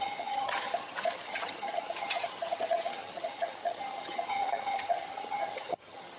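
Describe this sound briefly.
Scattered light clicks and knocks of bamboo poles being handled and fastened overhead, over a faint steady wavering drone.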